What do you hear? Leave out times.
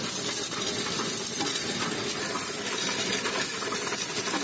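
Coin-counting kiosk running, a steady dense rattle and clinking of loose coins feeding through its counter.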